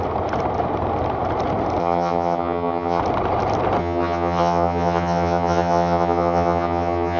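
Birkin 7 (Super Seven replica) cruising on a road: a steady, even drone of drivetrain, tyre and wind noise heard from the car-mounted camera.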